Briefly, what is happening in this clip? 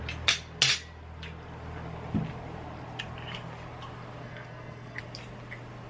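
Tableware clinking at a meal.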